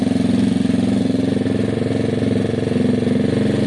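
Gilera DNA 125's liquid-cooled single-cylinder four-stroke engine idling steadily and smoothly. It runs evenly now that the carburettor is freshly tuned and an air leak has been sealed.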